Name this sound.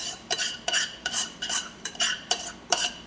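spoon stirring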